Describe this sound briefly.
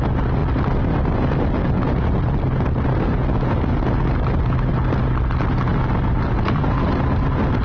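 Yamaha YZF-R1 (RN19) 998 cc inline-four running under way through an Akrapovic silencer with no catalytic converter, loud and steady. Its pitch steps up and down a few times with gear and throttle changes, with wind noise over the microphone.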